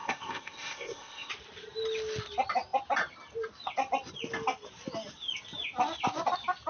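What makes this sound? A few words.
rooster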